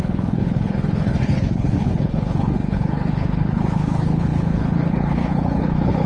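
Motor vehicle engine running steadily, with a fast, even low pulsing.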